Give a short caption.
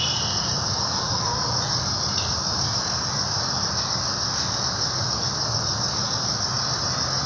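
Crickets chirring in one continuous high trill over a steady low background hiss.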